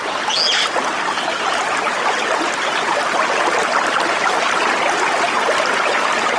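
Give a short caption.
Steady rush of running water, like a brook.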